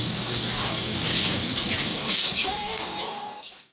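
Free-range chickens clucking, a few short calls, fading out near the end.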